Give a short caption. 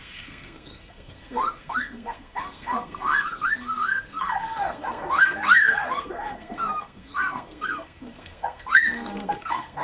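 Young Alaskan Malamute puppies whimpering with short, high cries.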